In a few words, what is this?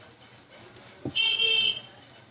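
horn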